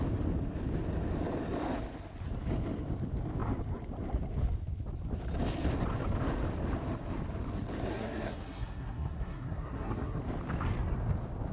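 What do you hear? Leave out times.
Wind rushing over the microphone and a snowboard sliding and scraping over groomed snow during a fast descent, the noise swelling and easing with each turn.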